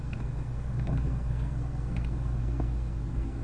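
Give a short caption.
Scattered light clicks of a computer mouse and keyboard, a dozen or so at irregular intervals, as code is copied and pasted, over a steady low electrical hum.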